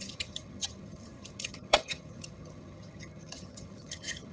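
Trading cards and card packaging being handled: scattered light clicks, taps and faint rustles, with one sharper click about two seconds in and another near the end.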